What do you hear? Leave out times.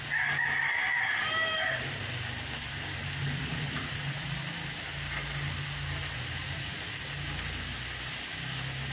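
Pork hocks sizzling steadily in an aluminium wok as tongs turn them, with scattered clicks of the tongs against the pan.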